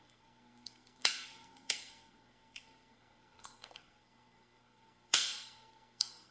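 Sharp snapping cracks of boiled seafood shells being broken apart by hand: four loud snaps, the loudest about five seconds in, with a few softer clicks between.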